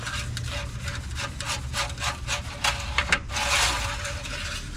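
Long, flexible engine oil dipstick drawn up out of its tube through a paper towel to check the oil level: a run of short scraping rubs, then about half a second of papery rustling a little past the middle.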